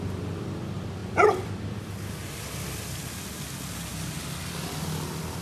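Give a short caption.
A dog barking.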